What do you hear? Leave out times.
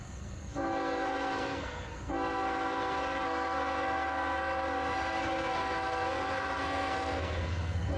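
Approaching diesel locomotive's multi-chime air horn blowing two long blasts, a short one and a long held one, the pattern sounded for a road crossing.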